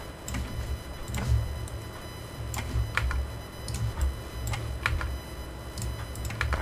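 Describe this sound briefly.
Computer keyboard and mouse clicks.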